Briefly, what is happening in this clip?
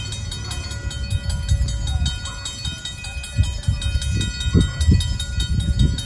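Railroad grade-crossing warning bell ringing steadily while the crossing signals are active.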